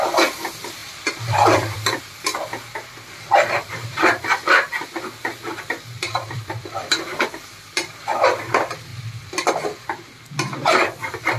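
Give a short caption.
Metal spoon stirring and scraping vegetables around the inside of an aluminium pressure cooker in irregular strokes, with a sizzle of the vegetables and spice powders frying.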